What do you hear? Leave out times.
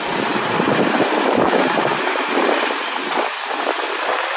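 Heavy diesel earthmoving machinery running steadily.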